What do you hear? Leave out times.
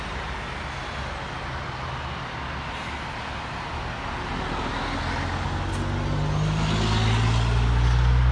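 Heavy truck engine pulling away and accelerating through several gears, its pitch climbing and dropping back at each shift.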